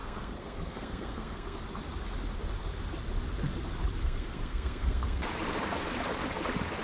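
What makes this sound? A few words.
stream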